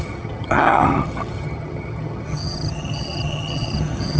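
A short, loud breathy burst about a second in. After it, crickets chirp at about two chirps a second over a steady high trill.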